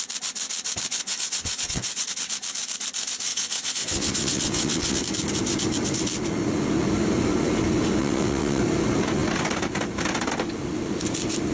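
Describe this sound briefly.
Gas-shielded arc welding on a truck cab's sheet metal.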